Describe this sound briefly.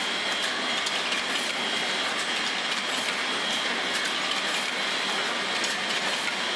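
Automatic wire coat-hanger forming machine running. Its levers and bending head cut and bend wire into hangers with a loud, steady, rapid metallic clatter.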